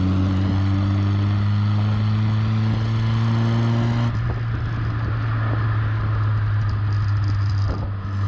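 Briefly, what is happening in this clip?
Renault Super 5 GTS four-cylinder engine and exhaust running with the intermediate silencer removed, the car under way.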